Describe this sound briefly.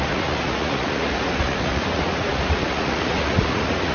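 Steady rushing of a river in heavy flood, the swollen, muddy Indus, with short low wind gusts buffeting the microphone now and then.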